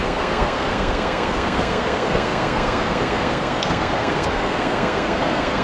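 Steady rush of a mountain river running over rocks.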